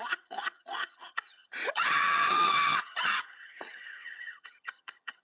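A chicken held by a monkey squawks in distress: one loud, long scream of about a second comes about one and a half seconds in. Before it there is a quick run of short, sharp calls, about four a second, and a few short clicks follow near the end.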